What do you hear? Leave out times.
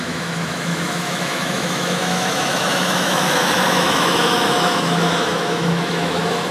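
Class 222 Meridian diesel-electric multiple unit running past along the platform, its underfloor diesel engines giving a steady low drone.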